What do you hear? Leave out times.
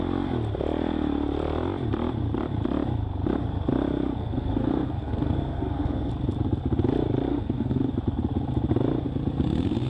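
Dirt bike engine running along a rough trail, its revs rising and falling with the throttle, with scattered knocks and rattles from the bike over bumps.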